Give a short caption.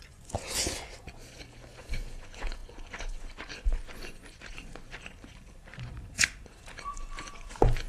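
Close-miked eating sounds: chewing and biting chicken biryani and chicken meat off the bone, with irregular wet mouth clicks and smacks.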